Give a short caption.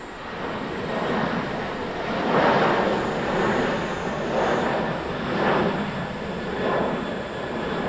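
Airbus A330-300's twin General Electric CF6-80E1 turbofans running at takeoff-climb power as it climbs out.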